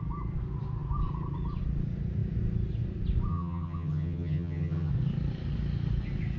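A motorcycle engine idling with a steady low hum. Birds chirp in short trills over it several times.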